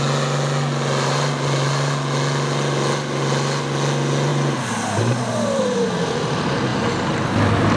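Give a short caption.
International 1066 Turbo farm tractor's turbocharged diesel engine running hard under load while pulling a weight-transfer sled.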